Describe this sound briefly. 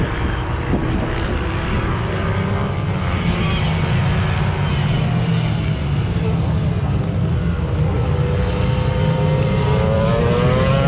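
A pack of historic racing motorcycles running on the circuit, several engines sounding at once, their pitch rising again and again as riders accelerate through the gears out of the bend.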